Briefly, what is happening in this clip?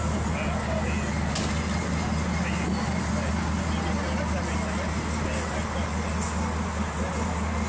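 Indistinct background chatter of people over a steady low engine drone that holds level throughout.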